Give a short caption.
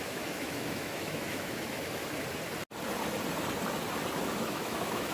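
Shallow rocky stream rushing and babbling over stones, a steady wash of water noise.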